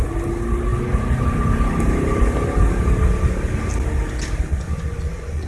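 Tuned four-cylinder 2.0 TDI diesel of a VW Passat CC with its DPF removed and a straight-pipe exhaust, accelerating hard, heard from inside the cabin. The engine note rises in pitch as the revs climb.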